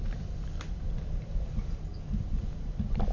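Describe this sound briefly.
A person drinking the last of a cup of coffee: faint sips, swallows and small clicks over a low steady microphone rumble.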